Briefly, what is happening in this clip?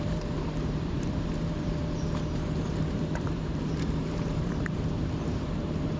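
Wind buffeting the microphone under a steady low hum.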